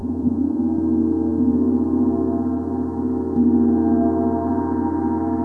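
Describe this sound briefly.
Paiste 28-inch Symphonic gong struck softly with a felt mallet a few times, ringing with many overlapping sustained tones.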